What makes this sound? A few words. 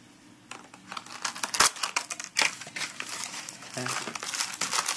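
card packaging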